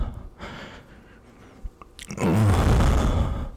Sound effects > Human sounds and actions
Deep moans and heavy breathing as I stroke right next to the mic. I was leaking by the end of this.